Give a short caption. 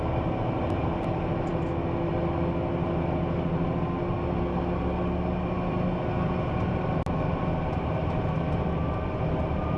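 Tractor diesel engine running steadily while driving, heard from inside the cab, its note shifting a little a few times as engine speed changes.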